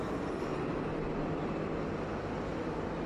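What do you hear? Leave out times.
Hitachi Zaxis 320 excavator working: its diesel engine runs steadily under hydraulic load, the pitch shifting as it digs and swings to dump soil into a dump trailer, with a tractor engine running alongside.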